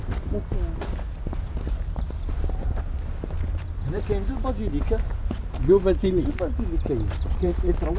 Tipaza, Algeria, Roman ruins.
Les ruines romaines de Tipasa.
Algeria, 20 March 2011, 14:50